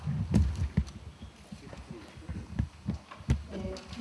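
Irregular low thumps and knocks, a cluster in the first second and scattered ones after, like handling bumps on a microphone.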